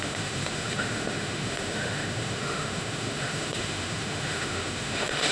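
Bacon sizzling in a frying pan on a portable gas camping stove: a steady hiss with a few scattered sharp pops, the loudest a little past halfway.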